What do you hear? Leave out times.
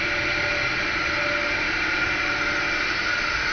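A low rumbling room tone.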